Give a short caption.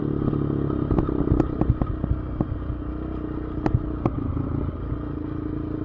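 ATV engine running steadily while riding a bumpy dirt trail, with frequent clatter and knocks from the machine jolting over the ground.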